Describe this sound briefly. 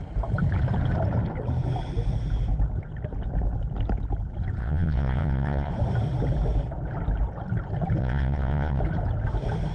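Scuba diver's breathing heard underwater.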